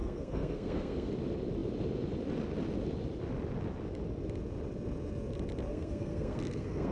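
Wind buffeting the microphone on a moving Surron X electric dirt bike, a loud steady rumble, with a faint whine from the bike's electric motor running under it.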